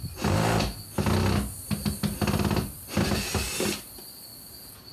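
Hart cordless drill-driver running in a run of about five short bursts as it backs screws out of old window trim, stopping about four seconds in.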